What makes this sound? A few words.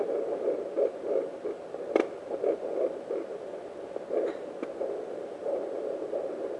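fetal doppler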